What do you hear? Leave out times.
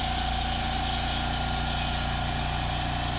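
The engine of a portable band sawmill running steadily.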